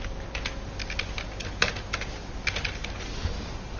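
Computer keyboard being typed on: a quick, irregular run of key clicks as a short name is entered.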